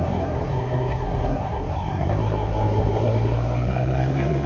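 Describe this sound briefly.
Motorcycle engine pulling away through a left turn and accelerating.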